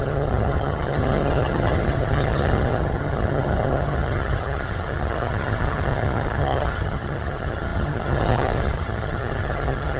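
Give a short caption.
Steady road noise of a car on the move.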